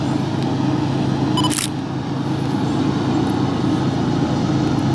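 Freight train's diesel locomotives passing under heavy power, a steady loud engine drone.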